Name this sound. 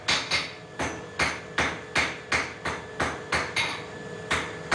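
hammer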